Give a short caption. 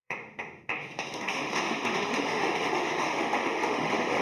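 Audience applause.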